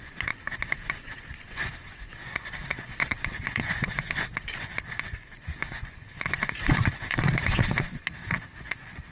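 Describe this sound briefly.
2011 Canyon Nerve AM 7 full-suspension mountain bike rattling and knocking as it rides fast down rough dirt singletrack over roots.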